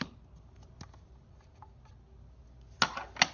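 Clear hard plastic card case being handled: a few light clicks, then a loud sharp knock near the end as it is set on the wooden table.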